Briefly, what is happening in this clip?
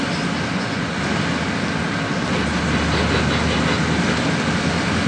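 PAZ 32054 bus under way, heard from inside: engine and drivetrain drone over road noise.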